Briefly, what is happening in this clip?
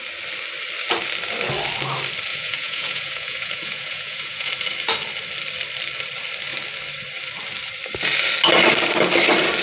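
Sliced onions frying and sizzling in mustard oil in an aluminium pressure cooker as they soften toward golden brown.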